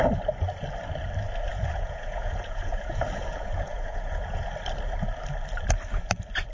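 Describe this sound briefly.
Underwater water noise: a steady muffled rush with a low rumble and a faint steady hum.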